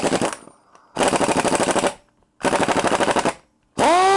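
Central Pneumatic Earthquake 1/2-inch air impact wrench triggered four times in short bursts of about a second, running free with no load in a rapid clattering rattle. In the last burst a whine rises and then holds as the air motor spins up to speed.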